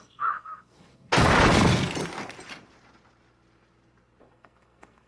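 A car crashes upside down onto a stack of old television sets. A sudden loud crash of metal and shattering glass comes about one and a half seconds in and dies away over about a second, followed by faint scattered ticks.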